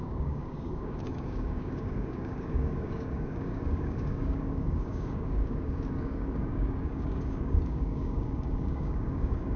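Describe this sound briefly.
Boeing 737 MAX 8's CFM LEAP-1B turbofan engines heard from inside the cabin, running low during the taxi onto the runway.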